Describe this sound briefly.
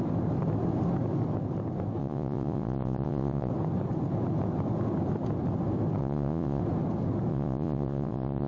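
Airliner cabin noise in flight: the jet engines and the airflow over the fuselage make a steady low rush that does not change.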